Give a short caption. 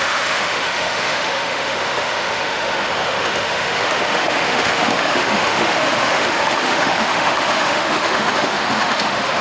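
Model trains running on a layout's track.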